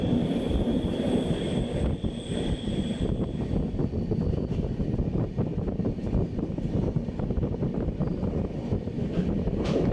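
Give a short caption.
A moving train: a steady, loud rumble with a few sharp clicks along the way.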